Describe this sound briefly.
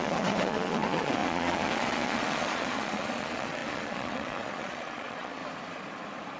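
Road traffic passing at a level crossing: two vehicle pass-bys.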